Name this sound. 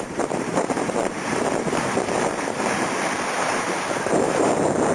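wind and water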